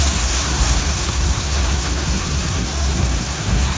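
Plantain slices frying in hot oil in a frying pan: a steady sizzle with faint scattered pops, over a low rumble.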